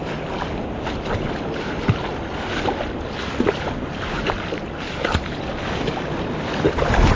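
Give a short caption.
Sea waves washing and splashing, with wind buffeting the microphone.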